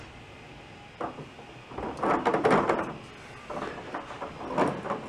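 3D-printed ABS plastic magnetic gear spinners clicking and knocking against a metal appliance door as they are handled, pushed back into mesh and spun, with a few separate knocks and a longer clattering stretch about halfway through.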